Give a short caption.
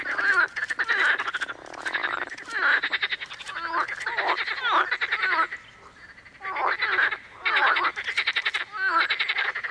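Chorus of pond frogs croaking.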